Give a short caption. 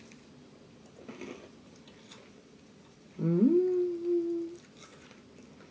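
Crunching bites and chewing of a crisp toasted cheese sandwich.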